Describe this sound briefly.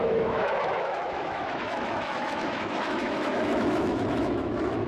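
Jet noise from the F-15E Strike Eagle's twin turbofan engines as the jet flies its display passes.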